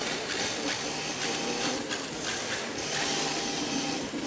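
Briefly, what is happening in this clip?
Onboard sound of an electric rear-wheel-drive RC drift car running on a smooth indoor track: a steady whir of motor and gears with hard tyres hissing as they slide. The motor pitch rises and falls a few times with the throttle.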